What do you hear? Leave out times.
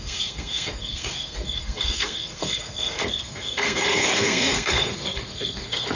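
Crickets chirping in a steady, evenly pulsing trill, with faint intermittent rubbing and scraping.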